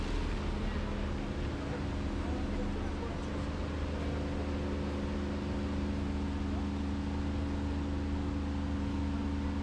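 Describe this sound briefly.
A bus engine idling with a steady, even hum.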